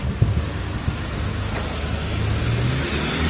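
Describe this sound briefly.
Street traffic: a motor vehicle engine idling steadily nearby.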